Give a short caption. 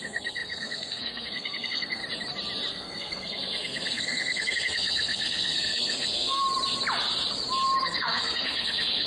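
Tropical rainforest ambience: a chorus of rapid, pulsing trills from calling insects at several pitches.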